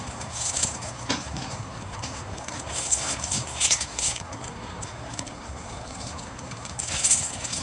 feeding the dogs while listening yet another pledge for your money from
evolutionary radio KPFA from Berkeley